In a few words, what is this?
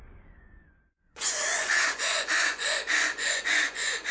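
breathing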